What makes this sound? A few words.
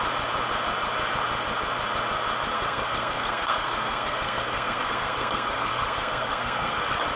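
pipe smoking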